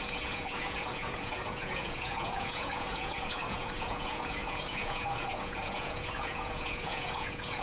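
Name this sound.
room tone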